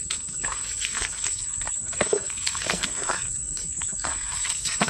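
Bare feet wading through shallow water and soft mud, with irregular splashing and squelching steps. A steady high-pitched whine runs underneath.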